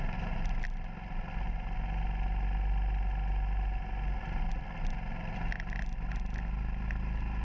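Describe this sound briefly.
Suzuki DR200's single-cylinder four-stroke engine running as the bike is ridden along a rough dirt trail, its pitch rising and falling with the throttle, with scattered knocks and rattles from the bumps.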